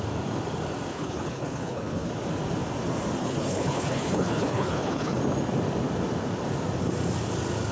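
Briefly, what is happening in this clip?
Ride-along sound from a Honda motor scooter moving in slow, heavy city traffic: the scooter's small engine and road rumble, with cars and buses close alongside.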